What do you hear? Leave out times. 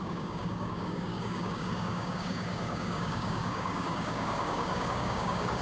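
A small stationary engine running steadily.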